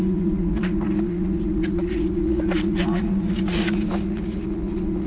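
A steady low drone of two held tones, with faint paper rustles as the pages of a large book are handled and turned.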